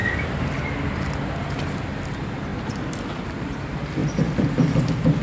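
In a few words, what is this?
bus engine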